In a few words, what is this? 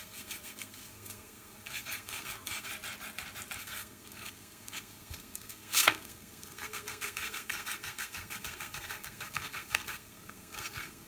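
paintbrush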